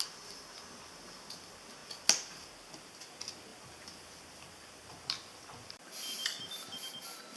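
A few sharp, isolated taps of cardboard jigsaw pieces being set down and pressed onto a hard tabletop, the loudest about two seconds in.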